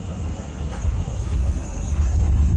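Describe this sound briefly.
Gear being carried and set down in a tent: footsteps, rustling and irregular knocks and clicks of items being handled. A steady, faint, high insect chirring goes on behind it.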